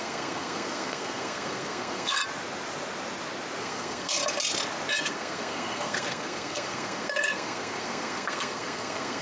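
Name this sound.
river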